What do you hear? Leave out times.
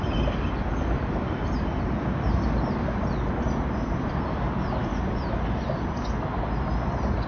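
Outdoor ambience: a steady low rumble with small birds chirping repeatedly over it.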